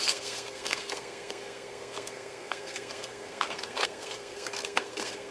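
Scissors cutting a sheet of paper, a scatter of faint, irregular snips.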